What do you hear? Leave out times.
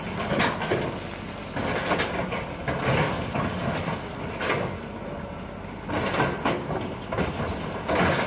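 Komatsu PC200 hydraulic excavator's diesel engine running steadily, with repeated clattering and scraping of rocks and gravel as its bucket digs into a face of black sand and stones.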